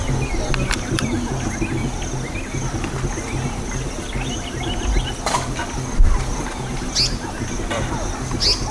Kavango, Namibia - morning drums and birds on the Okavango river shore
Drums in a village close to the Okavango River, close to the Ngepi Camp, they played all night long and they are still playing at dawn.